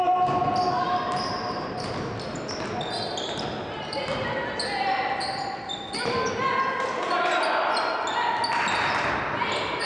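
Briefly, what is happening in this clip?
Basketball game in a large, echoing sports hall: a basketball bouncing on the hardwood floor, over the voices of players and coaches calling out.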